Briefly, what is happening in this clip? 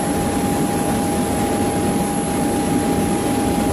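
Jet aircraft engine noise on an airport apron.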